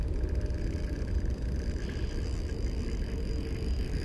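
Steady low rumble of wind buffeting the camera microphone over choppy water.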